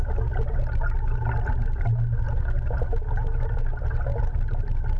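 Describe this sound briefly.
Steady underwater rumble of lake water against a GoPro Hero 3 Black in its waterproof housing, with a low, even drone and a wavering mid-range wash.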